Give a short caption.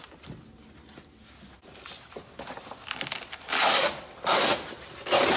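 Smittybilt G.E.A.R. fabric cargo liner rustling and scraping as it is spread out and pulled flat over the cargo floor.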